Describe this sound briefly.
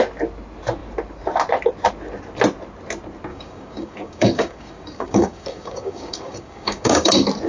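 Irregular light clicks and knocks of plastic and metal parts handled inside a washing machine's open cabinet as a switch is worked loose.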